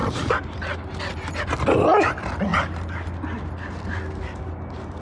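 Two dogs, a border collie and a small cream-coloured dog, play-fighting with a quick run of yips and barks; the loudest, a sharp yelp, comes about two seconds in, after which the sounds thin out and fade.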